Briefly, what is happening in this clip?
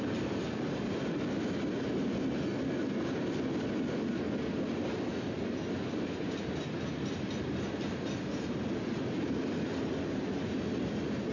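Kansas City Southern freight train's boxcars rolling past, loud and steady, with steel wheels running on the rails.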